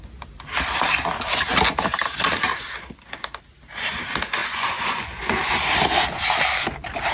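Cardboard whisky gift box rubbing and scraping against the hands as it is handled and turned over, in two stretches with a short pause between, with a few sharp ticks in the first stretch.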